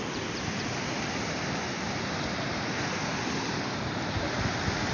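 Steady rush of river water tumbling over rocks in rapids.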